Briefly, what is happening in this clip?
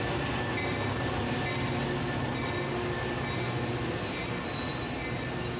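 Metra diesel commuter train arriving at a station stop.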